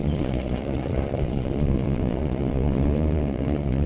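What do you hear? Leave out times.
Downhill mountain bike rolling fast over a gravel and dirt trail: a steady rough rumble of tyres and rattling bike, with sharp knocks from bumps.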